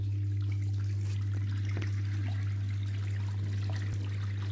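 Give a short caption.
Washing machine draining: a steady hum from the drain pump, with water gushing out of the drain hose and splashing into a sink basin.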